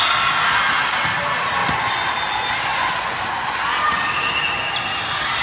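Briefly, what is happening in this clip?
Indoor volleyball rally: a few sharp hits of the ball on a hard court over a steady murmur of spectators' voices echoing in the gym, with short high squeaks scattered through.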